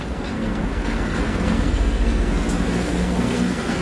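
Steady low rumble of a passing heavy vehicle, building to its loudest about two seconds in and then easing slightly.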